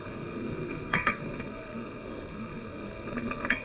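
Small metal parts clinking: a brass compression union and a flattened copper washer knocking together in the hand, a sharp ringing double clink about a second in and a few lighter ticks near the end, over a faint steady hiss.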